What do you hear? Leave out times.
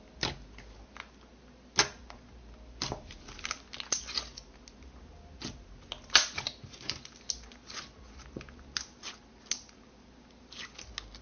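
Thick clear glitter slime being squished, pressed and folded by hand.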